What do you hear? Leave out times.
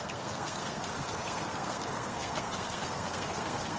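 Steady splashing of water pouring out of an outboard motor being flushed through its cooling system with a garden hose.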